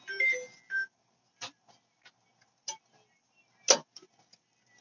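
Metal scrapes and clinks as a round radiant cooktop element with a metal rim is handled and set into the open top of an electric range: a short squeaky scrape in the first second, then a few separate knocks, the loudest about four seconds in.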